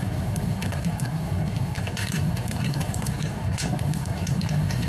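Plastic parts and joints of a TFC Toys Heavy Labor transforming action figure clicking and knocking irregularly as they are twisted and folded by hand, over a steady low hum.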